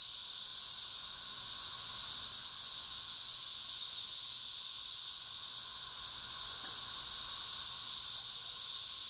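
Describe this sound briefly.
Dense chorus of 13-year periodical cicadas.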